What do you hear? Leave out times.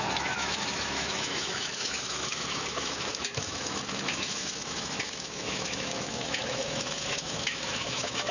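An egg frying on a large flat street-stall griddle, giving a steady sizzle.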